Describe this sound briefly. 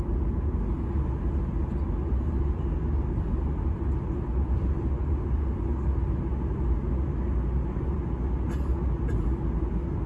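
Steady low rumble inside the cabin of a Boeing 737-800 taxiing on the ground, from its CFM56-7B turbofan engines at taxi thrust and the wheels rolling over the taxiway.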